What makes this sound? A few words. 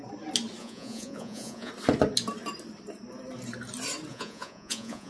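cutlery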